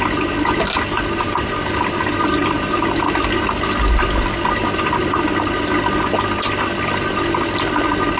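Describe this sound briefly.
Steady trickle of water from a fish-tank filter, with fixed background hum.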